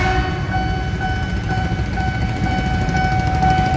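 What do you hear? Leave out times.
Level-crossing warning signal sounding one steady, unbroken tone while a KRL commuter electric train, a former Tokyo Metro 6000 series set, passes with a low rumble.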